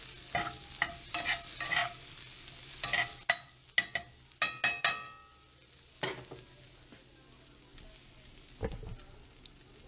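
Poblano pepper, corn and onion sizzling in a cast-iron skillet while a metal utensil stirs them, scraping and clacking against the pan. The stirring strokes come quickly through the first half, with a few ringing taps about three and a half to four and a half seconds in, then the sizzle goes on with only a couple of knocks.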